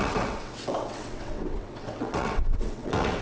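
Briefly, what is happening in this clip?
Clunks and knocks of the Tesla Model 3's plastic cooling module and shroud as it is lifted and worked into its mounts.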